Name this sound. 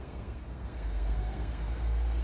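traffic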